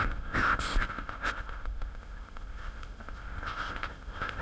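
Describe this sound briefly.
Slow off-road driving on a rocky dirt track: tyres crunching over gravel and stones.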